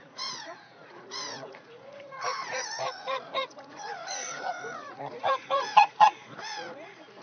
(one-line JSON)
{"title": "Rambouillet, France - An hour close to the birds on the Rondeau lake", "date": "2019-01-01 15:45:00", "latitude": "48.64", "longitude": "1.82", "altitude": "142", "timezone": "Europe/Paris"}